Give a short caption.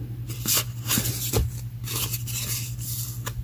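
1987 Fleer cardboard baseball cards being leafed through by hand, sliding and flicking against one another in a string of short, irregular papery rustles and snaps, a few of them sharper. A low, steady hum runs underneath.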